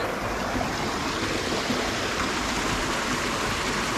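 Small rocky woodland stream flowing over stones: a steady, even rush of water.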